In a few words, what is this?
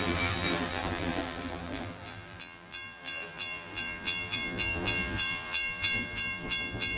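locomotive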